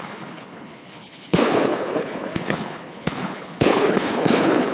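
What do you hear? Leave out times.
Aerial fireworks going off overhead.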